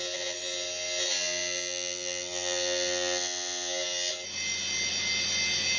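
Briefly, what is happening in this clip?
Kitchen knife blade ground against the spinning platter of an opened 3.5-inch hard disk drive, a steady metallic grinding hiss over the drive's motor whine.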